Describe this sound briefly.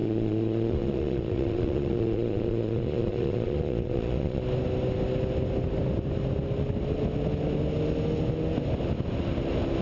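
Yamaha FZ1 motorcycle engine pulling at road speed, heard from the rider's helmet with wind rushing over the microphone.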